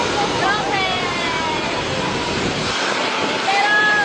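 Jet airliner (Airbus A321neo) on its takeoff roll and rotation, its engines at takeoff power giving a steady rumble. The deep low end drops away abruptly about three seconds in, and voices talk over it throughout.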